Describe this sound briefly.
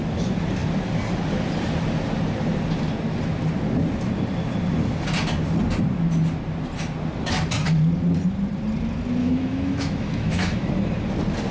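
Inside a ZiU-682G trolleybus under way.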